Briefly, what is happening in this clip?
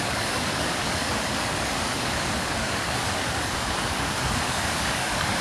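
Rushing creek.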